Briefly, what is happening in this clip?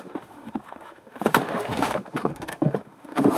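Broken old accordions, their wooden cases and metal reed plates, being dropped and tossed onto a heap of dump debris.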